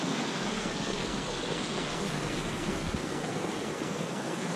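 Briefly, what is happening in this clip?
Small trout stream running over a riffle into a pool.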